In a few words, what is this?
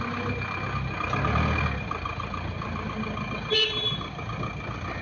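truck engine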